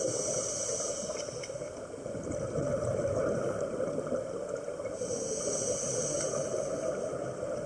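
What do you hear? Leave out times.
Scuba diver breathing through a regulator, heard underwater.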